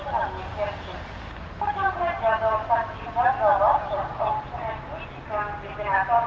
City rush. Two train announcements. Train arrival and departure. Snow is melting.